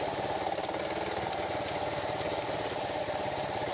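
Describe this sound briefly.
Kawasaki KLR650 single-cylinder dual-sport motorcycle engine running under way on a trail.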